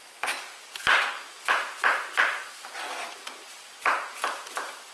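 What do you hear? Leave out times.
Kitchen knife slicing button mushrooms on a plastic cutting board: the blade knocks on the board in irregular clusters of sharp taps.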